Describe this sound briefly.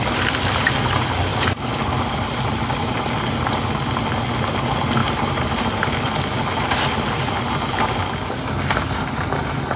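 Pot of bulalo beef-bone soup bubbling steadily as it cooks.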